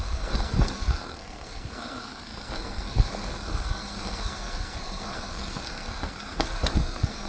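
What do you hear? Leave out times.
Mountain bike riding down a dirt trail: tyres rolling over dirt and leaves.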